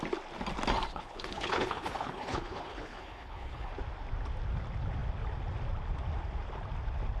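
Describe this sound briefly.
River water flowing and sloshing around a drifting boat, with wind rumbling on the microphone.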